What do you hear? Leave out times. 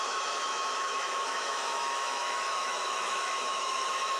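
Simulated jet turbine sound from a Model Sounds Inc onboard sound system in an RC MiG-29, played through the model's small speaker: a steady turbine whine over a rushing hiss with no deep bass, and a few of the whine tones gliding slowly upward in the later part.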